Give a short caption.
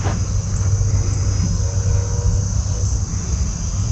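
Steady, high-pitched insect chorus, with a faint low rumble underneath.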